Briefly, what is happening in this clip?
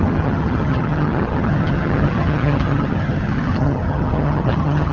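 City street ambience dominated by road traffic.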